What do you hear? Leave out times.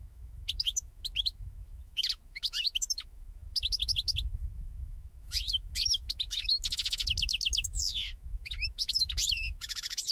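European goldfinch singing.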